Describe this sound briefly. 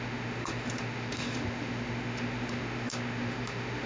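Mega Bloks plastic building bricks clicking as they are handled and pressed together: a scatter of sharp, separate clicks, irregularly spaced, over a steady low hum.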